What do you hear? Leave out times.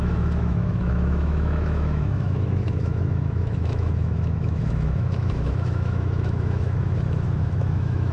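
TVS Ntorq scooter's 125 cc single-cylinder engine running under throttle, with the engine note rising and falling as it goes over a bumpy dirt track.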